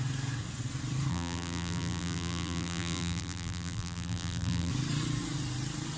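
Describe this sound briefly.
Several motorcycles riding slowly in a group, their engines running with a low note that rises and falls a little with the throttle.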